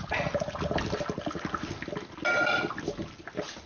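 Hot pasta water and spaghetti poured from a saucepan into a stainless-steel colander in a sink, the water splashing and draining away. About two and a half seconds in there is a loud, ringing metal clank.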